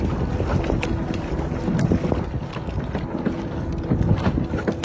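Water splashing around a hydrofoil strut lowered into the water beside a moving boat's hull, with wind buffeting the microphone and a faint steady hum underneath.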